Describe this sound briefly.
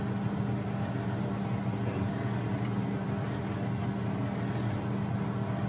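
Steady low hum of a kitchen vent fan running.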